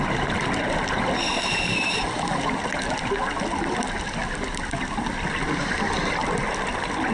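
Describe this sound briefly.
Underwater sound picked up by a diver's camera: steady bubbling and water rush.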